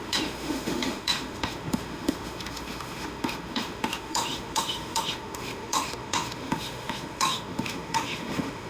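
A small spoon stirring instant coffee powder into hot water in a ceramic bowl, knocking and clinking against the bowl's sides in short irregular taps, about two or three a second.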